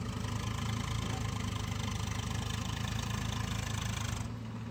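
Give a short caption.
Diesel engines of a farm tractor and a JCB 3DX backhoe loader running as soil is loaded into the tractor's trolley: a steady low engine drone that swells with harder revving in several stretches.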